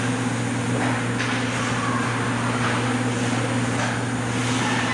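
Ice hockey play: skate blades scraping the ice and sticks knocking against the puck, with a couple of sharp knocks about a second in, over a steady low hum.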